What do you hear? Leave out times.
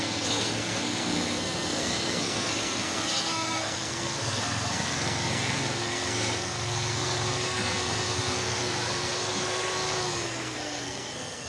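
Electric drill boring screw holes into a laminated wooden table top.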